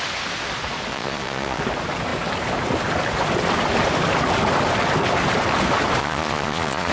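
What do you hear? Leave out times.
A boiling grey hot spring in a hydrothermal basin, churning and bubbling.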